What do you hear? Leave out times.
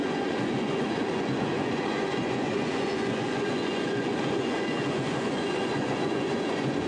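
Hopper and tank cars of a mixed freight train rolling past close by: a loud, steady rumble and clatter of steel wheels on the rails, with faint high steady tones above it.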